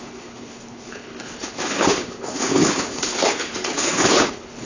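Packing tape being peeled off a cardboard shipping box: a rasping, tearing noise with a few sharp crackles, beginning after a short quiet spell and stopping just before the end.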